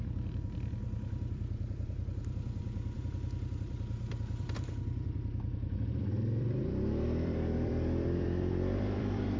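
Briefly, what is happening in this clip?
Can-Am Renegade 800 ATV's V-twin engine running under load on a trail, its pitch rising and falling with the throttle.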